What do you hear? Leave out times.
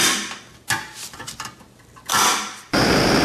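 Light metallic clicks and taps as sheet-metal locomotive parts are handled and fitted together.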